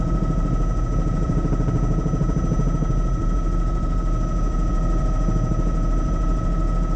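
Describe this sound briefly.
Helicopter in flight: steady rotor and engine noise with a constant high whine over a heavy low rumble.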